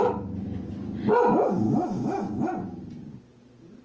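Pet dogs barking indoors: one bark right at the start, another about a second later, then a quick run of shorter rising-and-falling barks that die away shortly before the end. The dogs are barking at a water delivery arriving.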